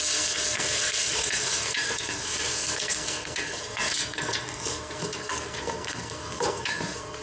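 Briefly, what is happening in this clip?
Sliced onions frying in hot oil in an aluminium pressure cooker, stirred with a wooden spatula.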